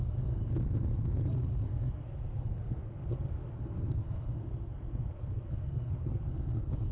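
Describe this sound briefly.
Wind buffeting an outdoor webcam's microphone: a low, uneven rumble that swells and dips throughout.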